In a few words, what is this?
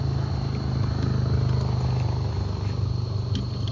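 insects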